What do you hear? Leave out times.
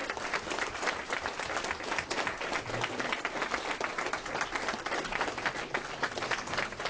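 A roomful of people applauding steadily.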